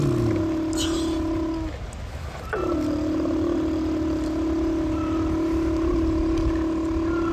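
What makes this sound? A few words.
toy truck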